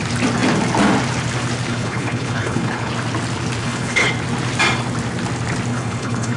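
Battered tempura sizzling steadily in the hot oil of a commercial deep fryer, over a steady low hum. A metal wire-mesh skimmer clinks and scrapes a few times, about a second in, twice around four to five seconds, and loudest near the end as the fried pieces are tipped onto a plate.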